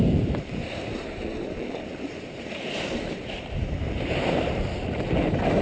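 Wind buffeting a camera microphone while skiing downhill, with the hiss of skis scraping over packed snow rising and falling through the turns.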